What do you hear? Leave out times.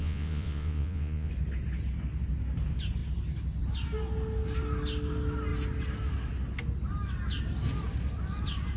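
Birds calling: several short series of harsh caws and scattered thin high chirps, over a steady low background rumble.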